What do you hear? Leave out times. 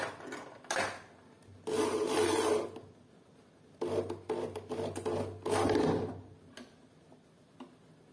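Makita HP1630 corded drill driving screws through a swing-bar door guard into an aluminium door frame. It runs in about six short bursts, stopping and starting.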